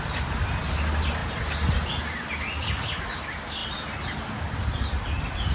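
Small birds chirping, with many short calls scattered through and more of them in the second half, over a low rumble.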